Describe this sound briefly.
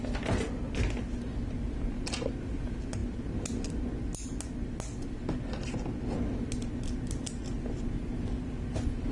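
LEGO bricks and plates clicking and clattering as they are handled and pressed together by hand: irregular sharp clicks, with a few louder bursts.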